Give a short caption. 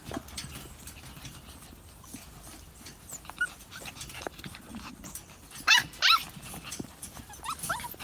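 Siberian husky puppies, seven weeks old, whining and yipping on and off in short, high, wavering cries.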